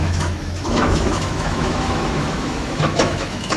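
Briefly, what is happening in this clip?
Passenger elevator arriving at its floor and its sliding doors opening.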